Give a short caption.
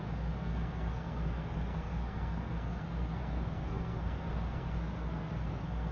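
Steady low engine drone that holds the same pitch and level throughout, over a constant wash of noise.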